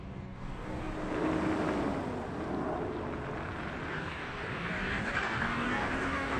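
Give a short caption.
Volvo FM heavy truck's diesel engine running as it hauls a heavy load.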